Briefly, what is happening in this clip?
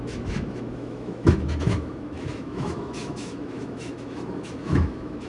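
White plastic trays of a double carousel lazy Susan in a corner kitchen cabinet being turned and handled, giving several short knocks and clacks with soft rubbing between them.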